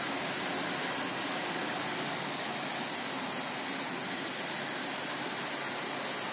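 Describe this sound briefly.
A 1000 kg-per-hour corn thresher running with a steady, loud rushing noise as shelled kernels stream onto its metal sieve tray.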